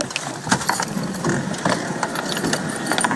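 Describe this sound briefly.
Irregular light clicks and rattles of handling inside a car.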